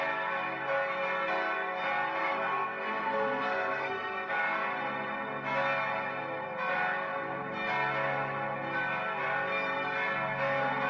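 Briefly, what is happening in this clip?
Five church bells of a monastery tower, tuned a°–cis'–e'–fis'–a', ringing together in a full peal, their strokes overlapping in a continuous, ringing wash.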